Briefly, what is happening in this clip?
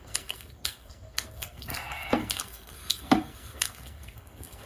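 Close-miked chewing and biting of food, with many small crunches and mouth clicks at irregular moments.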